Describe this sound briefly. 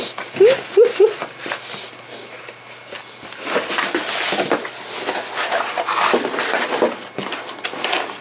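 A retriever puppy giving short high-pitched yips in small runs.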